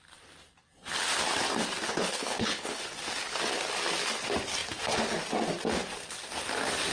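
Plastic cling film crinkling and rustling as it is cut and pulled off a large steel frying-pan disc, with a few sharp clicks and taps among the rustle. It starts after a short near-silent moment about half a second in.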